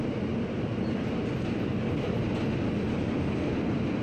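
Steady rumble of wheels on rail heard from inside an R160A subway car running between stations, loudest in the low range.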